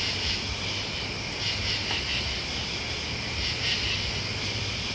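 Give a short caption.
Night chorus of crickets and other insects.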